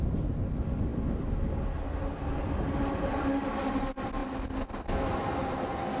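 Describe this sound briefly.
Diesel-hauled double-stack intermodal freight train approaching and passing: a heavy low rumble.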